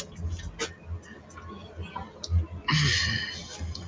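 A quiet pause with a few soft clicks, then about three seconds in a short breathy exhale from a person, like a sigh.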